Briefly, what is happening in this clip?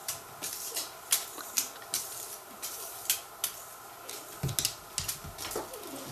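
Scattered light clicks and taps of a cat batting at a beaded wand toy on a wooden floor.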